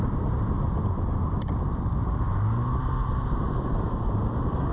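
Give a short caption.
Snowmobile engine running under way, its pitch rising and falling a few times as the throttle is opened and eased off, over a steady rushing noise.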